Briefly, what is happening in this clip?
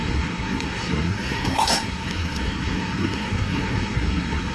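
Spoon stirring noodles in a small metal backpacking-stove pot.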